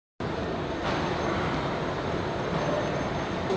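A steady, even background rush of building ambience, following a brief dropout to silence just after the start.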